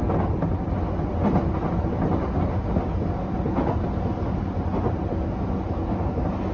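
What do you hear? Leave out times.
Tokyo Metro 13000 series train running at speed, heard from the driver's cab: steady rumble of wheels on rails, with occasional clicks over rail joints.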